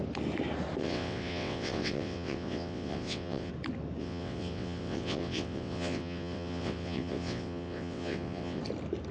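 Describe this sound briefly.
Small waves lapping and slapping against a plastic kayak hull, with many irregular sharp little clicks and knocks over a steady low wash of water and light wind.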